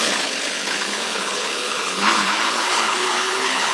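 Plastic bottle fixed to a child's bicycle fork, slapping against the turning spokes: a rapid buzzing rattle, rising and falling in pitch with the wheel's speed, made to imitate a motorcycle engine.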